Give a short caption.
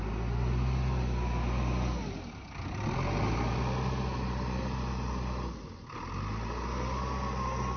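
JCB 3DX backhoe loader's diesel engine revving hard under heavy load as the stuck machine works itself out of soft mud. The engine runs in long high-revving pushes, broken by short dips about half a dozen times.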